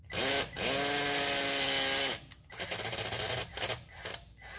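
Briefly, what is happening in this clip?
Cordless drill driving a thread tap through the bolt holes of a driveshaft flange to clean out the old threads.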